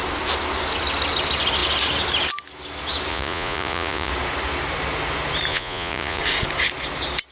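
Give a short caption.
Steady outdoor background noise with a low rumble, like wind on the microphone, and birds chirping now and then.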